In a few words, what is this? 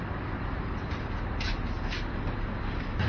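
background noise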